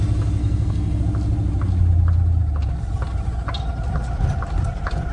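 Chevy Suburban running and driving, heard from inside the cab as a low engine and road rumble that eases a little about halfway through. A light ticking comes through about twice a second.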